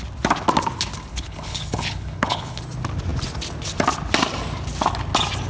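Racquetball rally on an outdoor one-wall court: sharp pops of the ball struck by racquets and bouncing off the concrete wall, about seven in all, several coming in quick pairs.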